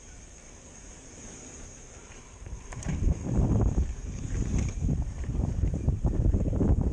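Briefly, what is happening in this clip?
Mountain bike riding over sandstone slickrock: wind rushing over the camera microphone with the rumble of tyres on rock and the bike's rattles and knocks.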